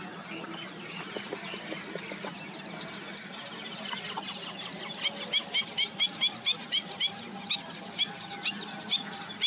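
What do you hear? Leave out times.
Outdoor wildlife chorus of high-pitched trilling calls.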